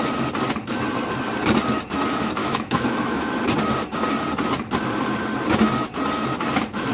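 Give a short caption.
Printer running a continuous print job.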